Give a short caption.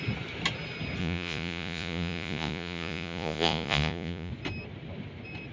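Inside a vehicle driving slowly on wet streets: steady engine and road rumble with tyre noise. Several sharp knocks and rattles from the body are heard at irregular moments.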